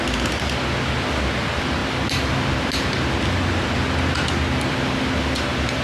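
Ratchet wrench on the cylinder head bolts of an aluminium V6 head: short runs of ratchet clicks, with three sharp metal clicks or knocks in the middle, over a steady shop hum.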